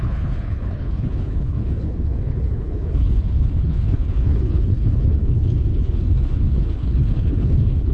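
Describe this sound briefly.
Wind buffeting a GoPro's microphone on a moving road bike.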